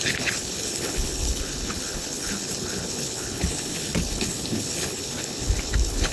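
Small kindling fire crackling, with a few scattered sharp pops, the loudest about four seconds in.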